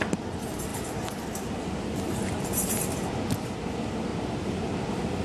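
Steady rumble of a moving Long Island Rail Road C3 bi-level passenger car, heard from inside: wheels running on the track, with a few short clicks and clinks and a brief high hiss about two and a half seconds in.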